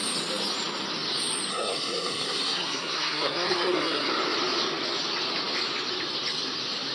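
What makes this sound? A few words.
birds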